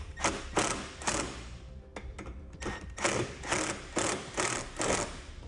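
Screwdriver turning in the two screws that mount a six-way trailer connector: two runs of sharp clicks, about three a second, the second run longer.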